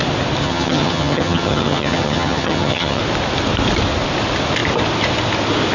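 Dry sticks and branches knocking together and snapping as an armful of firewood is gathered: irregular sharp clacks and cracks, about a dozen in all, over a steady low background noise.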